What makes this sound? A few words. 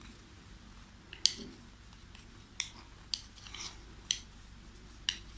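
knitting needles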